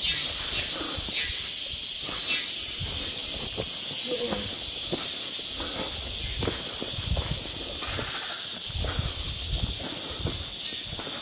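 Steady, high-pitched drone of rainforest insects, with footsteps thudding irregularly on a leaf-littered dirt trail underneath.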